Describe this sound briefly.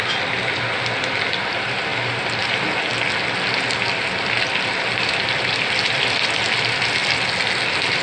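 Tempering sizzling in hot sesame oil in a small pan: sliced small onions, curry leaves and dried red chillies frying.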